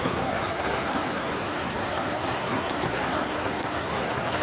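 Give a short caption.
Steady heavy rain.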